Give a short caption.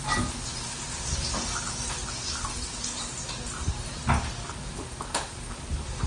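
Close-up eating sounds.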